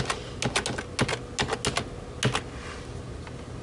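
Computer keyboard being typed on, a quick irregular run of about a dozen keystrokes as a word is typed, stopping a little over halfway through.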